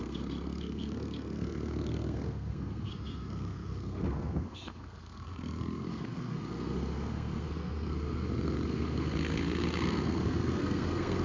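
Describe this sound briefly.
Motorcycle engine running under way, the revs rising and falling with the throttle.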